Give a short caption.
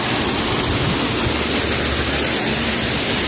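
Waterfall with water falling into a pool, a steady rushing hiss.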